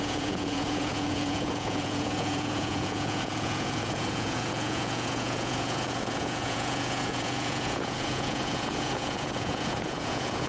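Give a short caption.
2008 Harley-Davidson Fat Bob's Twin Cam 96 V-twin running steadily at road speed, mixed with a heavy rush of riding wind.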